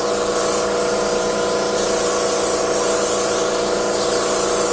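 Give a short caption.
Titan AirCoat air-assisted airless paint sprayer running with a steady pump hum, while the spray gun hisses in long passes with short breaks as the trigger is pulled and released.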